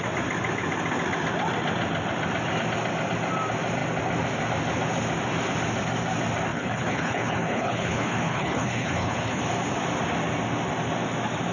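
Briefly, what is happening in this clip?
Heavy diesel earthmoving machinery working: a Caterpillar crawler bulldozer and excavators, their engines running steadily under a fast, rhythmic clatter.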